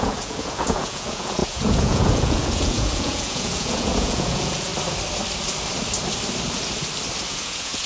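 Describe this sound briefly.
Heavy rain and thunder. The sound fades in.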